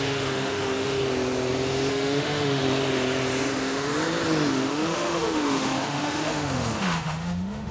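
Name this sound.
tractor engine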